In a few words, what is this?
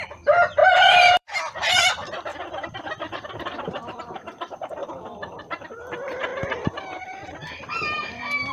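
rooster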